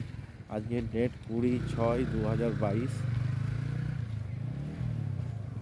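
A motorcycle engine running close by, a steady low hum that dips in pitch briefly about five seconds in. A person talks over it for the first few seconds.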